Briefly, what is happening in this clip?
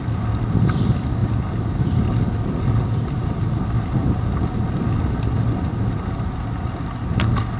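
Steady rumble of a bicycle riding on wet pavement, heard through a handlebar-mounted camera: tyre noise and handlebar vibration with wind on the microphone, and a few sharp clicks or knocks.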